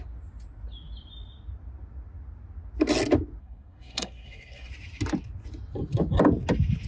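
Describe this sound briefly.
Hand socket wrench tightening a 10 mm nut on a car battery's positive terminal.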